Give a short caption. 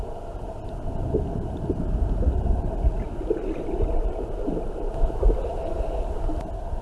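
Muffled underwater ambience picked up by a submerged camera: low, uneven rumbling of moving water and surge.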